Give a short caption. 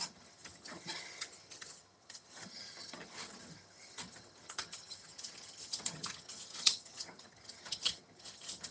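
Irregular sharp clicks and light taps of small plastic and metal laptop parts and hand tools being handled during a keyboard replacement. A few clicks stand out louder.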